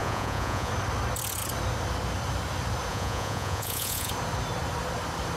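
An insect calling outdoors: two short, high, buzzy bursts about two and a half seconds apart, over a low steady rumble.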